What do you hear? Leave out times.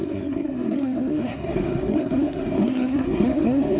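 Honda CR250 two-stroke dirt bike engine revving under load on a steep hill climb.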